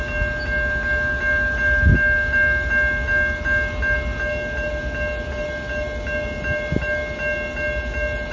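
Horn of an approaching Norfolk Southern SD70ACe locomotive, one steady note held for about nine seconds and then stopping. There are two dull thumps, the louder one about one and a half seconds in, over a low rumble.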